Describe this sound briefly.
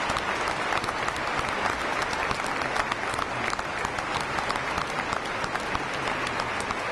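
Sustained applause from a large congregation, many hands clapping at once.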